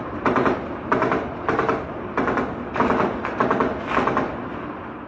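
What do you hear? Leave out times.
Gunfire in an armed street clash.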